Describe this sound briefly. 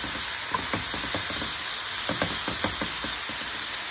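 Chopped Swiss chard stems sizzling steadily in hot oil in a frying pan, stirred with a spatula that clicks and scrapes against the pan again and again.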